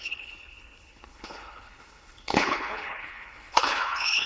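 Badminton rackets striking a shuttlecock during a rally: a light hit about one and a half seconds in, then two loud sharp cracks just over a second apart, each ringing out in the echoing hall.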